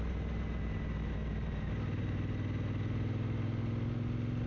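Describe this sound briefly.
Triumph T120 motorcycle's parallel-twin engine running while riding.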